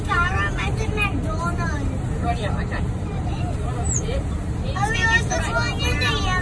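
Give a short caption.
Cabin sound of a Sydney Metro train running at speed on an elevated track: a steady low rumble.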